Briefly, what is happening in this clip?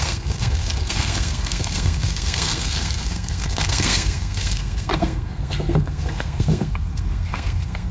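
Rustling, crinkling and scraping of hands handling a pleated cabin air filter and its plastic bag.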